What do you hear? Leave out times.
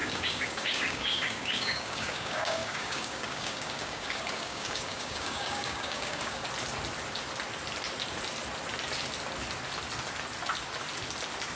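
Steady rain falling on foliage, an even patter with an occasional louder drop.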